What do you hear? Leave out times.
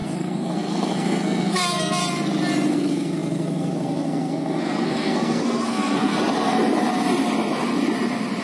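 Passenger trains running on the line.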